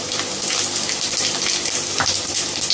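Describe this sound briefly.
Cumin seeds, dried red chillies and bay leaves sizzling in hot oil in a kadhai, a steady crackle with many small pops. This is a tadka (tempering) frying until the cumin browns.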